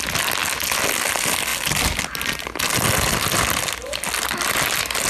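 Plastic zip-top bag crinkling and rustling in irregular bursts as hands squeeze it and peel it off a lump of slime.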